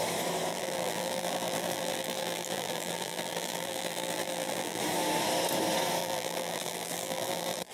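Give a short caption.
Hydraulic demolition excavator running with a steady whine while broken masonry clatters and crumbles down.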